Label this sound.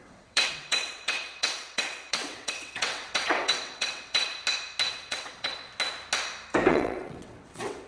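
hammer on stone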